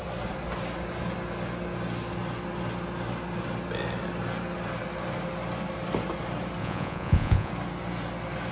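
Steady low mechanical hum of a running appliance, with two quick low thumps close together about seven seconds in.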